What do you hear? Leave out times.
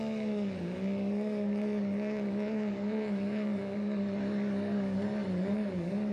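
Diesel pickup truck engine at full throttle under load on a truck pull: a loud, steady high-revving drone that wavers slightly.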